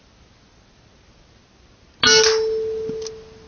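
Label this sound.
air rifle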